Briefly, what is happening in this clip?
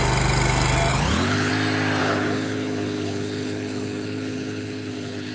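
Wright stand-on mower's engine running close by.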